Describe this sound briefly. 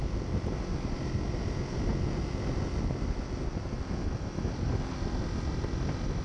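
Steady wind rush on the microphone from a motorcycle cruising at road speed, with a Ducati Monster 821's 821 cc L-twin engine running underneath.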